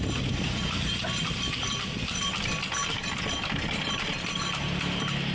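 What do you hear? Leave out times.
Hooves of a delman horse, pulling a two-wheeled passenger cart, clip-clopping steadily on a paved road.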